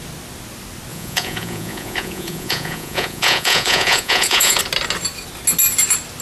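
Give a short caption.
Irregular metal clinks and clicks of a DRO display's steel mounting arm and its bolts and washers being fitted and tightened, a few sharper knocks and a quick run of clicks with quiet gaps between.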